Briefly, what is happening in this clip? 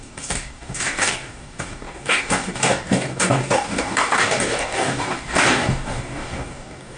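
Foil-wrapped trading card packs crinkling and a cardboard hobby box being opened and handled, as a string of irregular short rustles.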